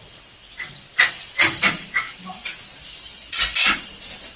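Scattered sharp clicks and knocks as the metal rods, brackets and mast of a wall plastering machine are handled and fitted, a cluster about a second in and another near the end; the machine itself is not running.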